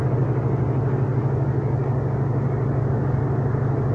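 A steady low mechanical drone, running evenly without change.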